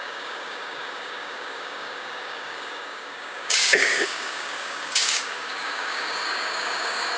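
Knoxville Locomotive Works SE15B diesel switcher locomotive idling, with two short, loud hisses of compressed air from the train's air brakes about three and a half and five seconds in. The engine grows slightly louder after the second hiss.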